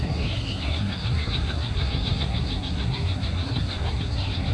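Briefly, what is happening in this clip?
Tropical forest ambience.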